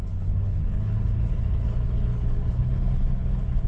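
Car driving along the road: a steady low rumble of road and engine noise with a faint even drone.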